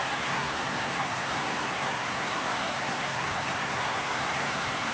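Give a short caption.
Steady outdoor rushing noise, an even hiss with no breaks, with a faint low hum underneath.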